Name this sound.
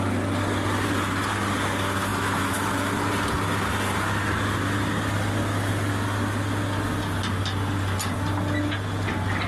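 excavator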